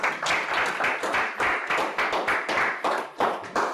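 Audience applause: many hands clapping steadily, dying away right at the end.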